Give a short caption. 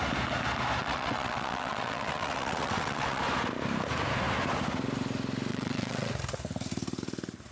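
A car and a motorcycle driving past over a level crossing, engines and tyre noise.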